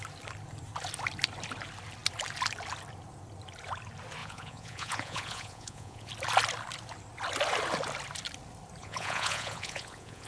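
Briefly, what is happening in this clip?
Shallow water splashing and sloshing as bare feet wade through flooded grass and hands grope in the water, in several separate splashes.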